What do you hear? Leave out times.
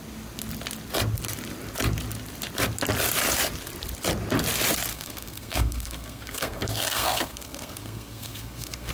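Thick slime being worked by hand, stretched, squeezed and pressed flat.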